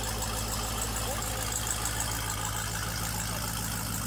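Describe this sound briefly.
A Jeep Grand Cherokee SRT's V8 idling steadily, heard close to its quad exhaust tips as an even, low rumble.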